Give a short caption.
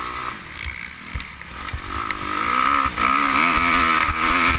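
Motocross bike engine ridden hard, heard from the bike, its pitch climbing and falling again and again through throttle and gear changes.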